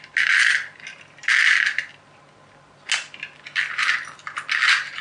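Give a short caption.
Small plastic toy-car parts clicking and rattling as they are handled and fitted onto a clear-plastic clockwork gear chassis.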